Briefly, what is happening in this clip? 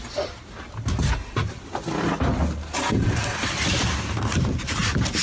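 A large cardboard template sheet being handled and pressed flat against the bus's curved sheet-metal wall and ceiling.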